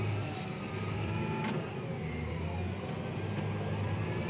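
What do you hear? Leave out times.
Caterpillar 950G wheel loader's diesel engine running under load, heard from inside the cab, its revs and a high whine rising and falling in cycles as the loader works.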